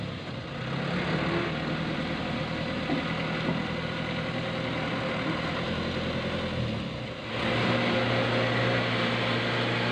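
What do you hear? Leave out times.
Loaded dump truck's engine labouring to pull the truck through deep, slippery mud.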